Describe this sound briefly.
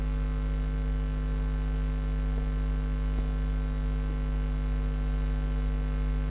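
Steady low electrical mains hum picked up in the recording.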